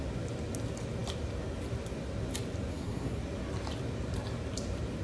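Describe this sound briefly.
Hands kneading and squeezing sticky Elmer's glitter glue slime: faint wet squishes and small sticky ticks.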